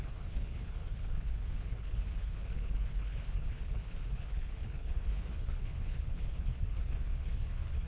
concrete tube, probably for wastewater once, now only for winds
Muggia, Trieste, Italy, 6 September